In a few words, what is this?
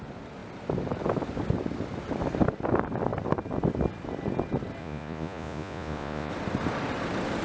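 machinery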